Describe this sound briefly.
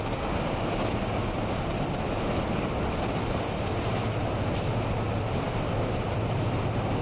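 Flexographic label press running: a steady, loud mechanical din with a low hum underneath that swells and fades several times.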